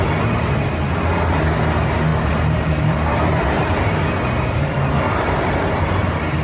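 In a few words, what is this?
rowing machine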